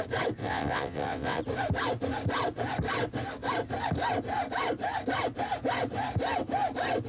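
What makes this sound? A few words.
hacksaw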